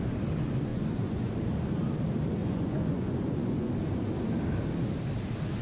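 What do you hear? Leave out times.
Steady rushing and rumbling as the Calico Mine Ride's ore-car train rolls on its track through a cavern scene with falling water.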